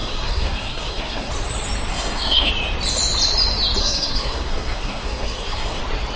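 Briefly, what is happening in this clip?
Birds calling at dusk.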